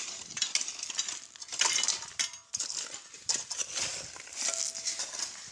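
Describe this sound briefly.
Loose broken-brick rubble and gravel scraping and clinking: an uneven run of short knocks and crunches.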